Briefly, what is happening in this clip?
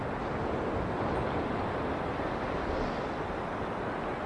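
Sea surf: waves breaking and washing up the beach in a steady rush.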